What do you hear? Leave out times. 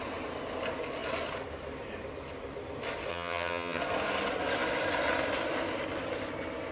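A radio-controlled scale-model Komatsu WA470 wheel loader working in sand, its bucket scraping and grating as it pushes sand across paving stones.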